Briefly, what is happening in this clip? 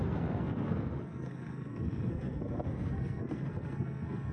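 Steady vehicle road noise with wind buffeting the microphone while travelling along a road.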